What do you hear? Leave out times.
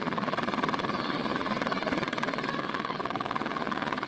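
Light helicopter's engine and main rotor running steadily, a fast, even blade chop over a steady low hum.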